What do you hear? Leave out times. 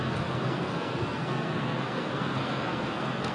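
Steady background rumble of distant road traffic, with a low hum that swells and fades.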